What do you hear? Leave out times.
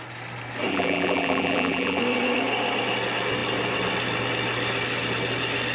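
Metal lathe running with a twist drill cutting through the centre of a cylinder head casting: a steady motor hum under a high whine from the cut. The whine changes pitch a couple of times.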